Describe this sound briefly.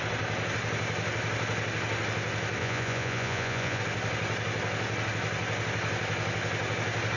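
A Honda CBR250R's single-cylinder engine runs steadily at idle, turning the rear wheel and chain, under a continuous hiss of aerosol spray aimed at the chain and rear sprocket.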